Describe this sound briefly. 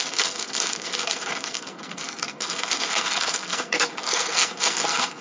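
Plastic mailer bag crinkling and rustling as it is handled and cut open with scissors: a run of irregular crackles with a few sharp snaps.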